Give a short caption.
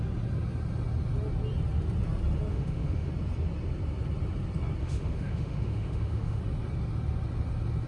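Steady low rumble of a car's engine and tyres heard from inside the cabin while driving.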